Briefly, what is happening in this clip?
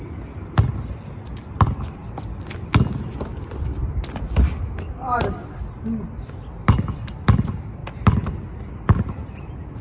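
A basketball bouncing on asphalt.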